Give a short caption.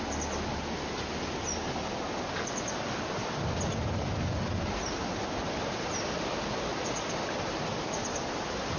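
Mountain stream rushing over a rocky bed, a steady hiss of water.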